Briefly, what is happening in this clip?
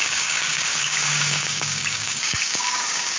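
Hot oil sizzling steadily around a whole chicken frying in a steel pan, with a few sharp clicks of a metal spoon against the pan as the oil is spooned over the bird.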